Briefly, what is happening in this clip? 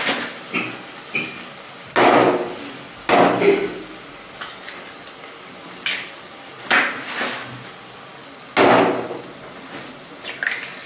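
Eggs cracked one by one against the rim of a kadhai.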